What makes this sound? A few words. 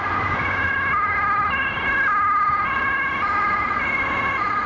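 ambulance siren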